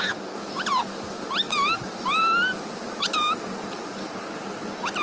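Young Alexandrine parakeet giving a string of short chirping calls, each a quick rising or falling note, with one longer rising call about two seconds in and a pause before a last call near the end.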